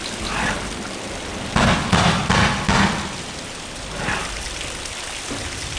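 Four loud knocks in quick succession, about a third of a second apart, on a door, over a steady background hiss.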